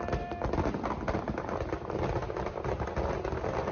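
Dense, rapid crackling and popping of firecrackers packed inside a burning Ravan effigy, with a short whistle in the first half second.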